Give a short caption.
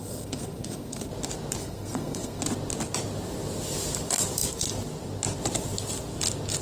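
Screwdriver work on the back-cover screws of an HP ProBook 450 G5 laptop: scattered light clicks and taps.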